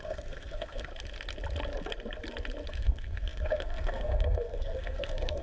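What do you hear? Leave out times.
Underwater sound of water moving around a camera swimming over a coral reef: a steady rush with dense crackling clicks and low rumbling.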